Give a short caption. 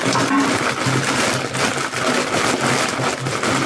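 Plastic food bags crinkling as they are torn open and handled, with scattered clicks as potato wedges and chips are tipped into a plastic air fryer basket.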